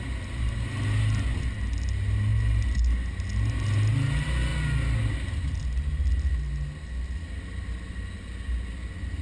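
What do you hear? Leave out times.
Land Rover Defender 110 engine running and revving up and down as it drives over soft sand, under a heavy low rumble.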